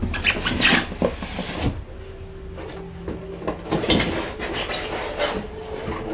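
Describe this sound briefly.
Polystyrene foam packing insert being pulled out of a cardboard box, squeaking and scraping against the box sides in a couple of bursts.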